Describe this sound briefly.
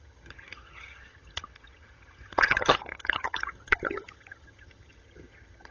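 Sea water sloshing and gurgling over a waterproof camera held at the surface and dipped under it.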